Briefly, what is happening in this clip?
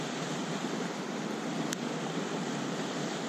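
Steak sizzling on a grill over a campfire: a steady hiss with a few sharp pops from the fire.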